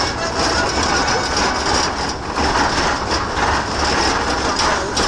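Steady rumble and hiss of a car's cabin on the road, with scattered light knocks and rattles.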